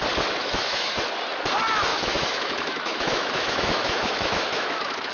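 A dense fireworks barrage going off: rapid bangs and crackling stars that overlap with no break.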